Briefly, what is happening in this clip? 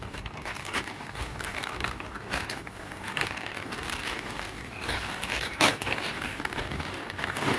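Scissors snipping along the edge of a plastic courier mailer, with faint scattered ticks.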